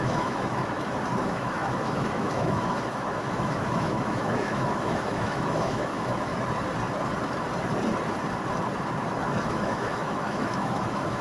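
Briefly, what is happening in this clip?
Road noise inside a car's cabin at motorway speed: steady tyre roar and engine hum.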